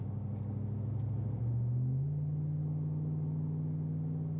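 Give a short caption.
Car engine and road noise heard from inside the cabin.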